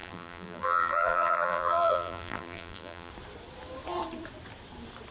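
A rooster crows once, about half a second in, for about a second and a half.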